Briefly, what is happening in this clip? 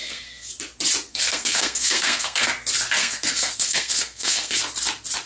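Tarot deck being shuffled by hand in an overhand shuffle: the cards flick and rustle against each other in quick, uneven strokes.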